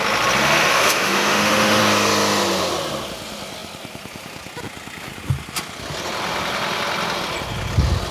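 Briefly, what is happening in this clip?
Engines of a dump truck and a stuck ambulance van revving hard under load while the truck tows the van free with a rope.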